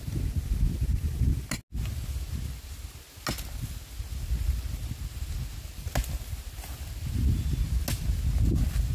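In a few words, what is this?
tool strikes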